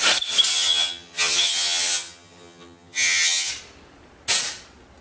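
Several short blasts of compressed air from a blow gun, each a second or less, hissing as they clear leftover parts cleaner and oil out of the blind bolt holes in a Honda CB750's upper crankcase half. The fluid is blown out so that it cannot lock up a bolt and crack the case when it is tightened.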